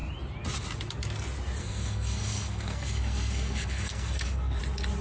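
A steady low hum, with a few light clicks and rustles of handling under the car.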